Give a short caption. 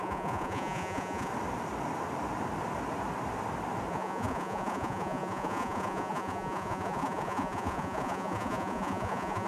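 Fast-flowing rocky stream in spate, white water pouring over and between boulders: a loud, steady rush of water.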